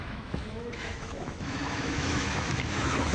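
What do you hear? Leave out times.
Ice hockey play heard from inside the goal: skate blades and goalie pads scraping the ice, with a few sharp stick-and-puck knocks and indistinct players' voices.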